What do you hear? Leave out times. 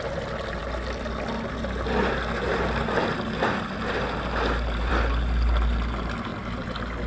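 Water pouring steadily from a pipe and splashing into water below.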